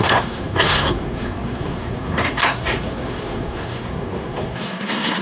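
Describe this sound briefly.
A run of sharp metal clicks and knocks as scaffold fittings are worked loose.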